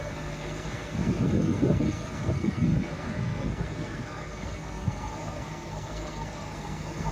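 Suzuki Sidekick's engine running steadily as it drives a rough dirt track, with louder low rumbles from the jolting ride about one and a half and two and a half seconds in.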